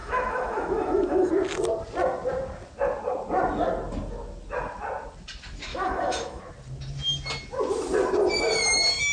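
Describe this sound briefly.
A pet animal whining in a run of about six drawn-out calls, each bending down and back up in pitch.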